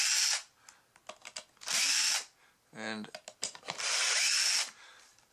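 Cordless drill-driver spinning in three short bursts, the last about a second long, backing screws out of a plastic gearbox housing, each burst starting with a rising whine as the motor spins up.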